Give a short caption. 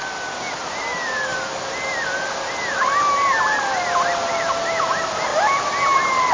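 Coyotes howling and yipping in chorus, several voices overlapping in rising and falling howls with quick yips between them.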